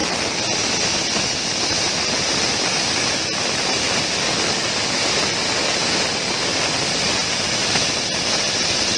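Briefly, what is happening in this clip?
Dry-coffee huller running steadily, driven by its small engine through a V-belt: a loud, even rushing mechanical noise.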